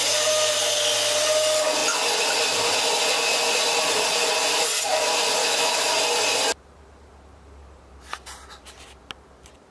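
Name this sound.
bandsaw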